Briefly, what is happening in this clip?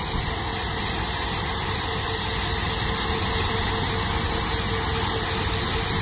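Claas Lexion combine harvester working through a standing crop.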